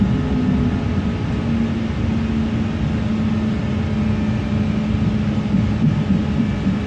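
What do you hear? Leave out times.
Tram running along the street, heard from inside.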